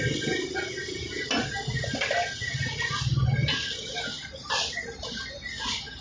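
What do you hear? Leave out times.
Chopped mutton liver sizzling on a large flat tawa, with sharp clacks of metal spatulas striking and scraping the griddle.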